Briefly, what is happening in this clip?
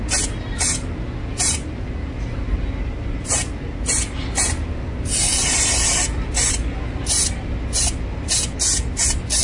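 Aerosol can of spray lacquer being sprayed in about twenty short hissing bursts.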